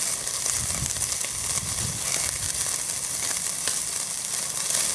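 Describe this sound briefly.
Steak searing on a grill grate directly over a chimney starter of hot lump charcoal: a steady sizzle with scattered crackles.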